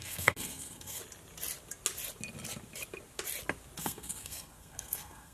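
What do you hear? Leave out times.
Kitchen knife slicing shallots on a cutting board.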